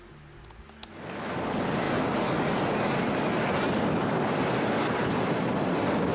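Eurocopter EC135 helicopter flying low overhead: a loud, steady rush of rotor and engine noise that fades in over about a second, starting about half a second in.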